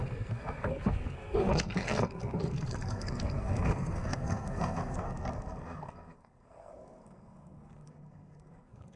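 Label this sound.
water noise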